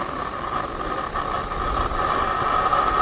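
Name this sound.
motor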